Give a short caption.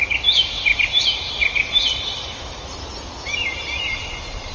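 Small songbirds singing.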